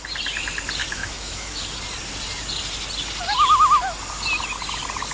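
Nature ambience of birds chirping over a steady hiss, with a loud warbling call about three and a half seconds in and a fast pulsing trill running on after it.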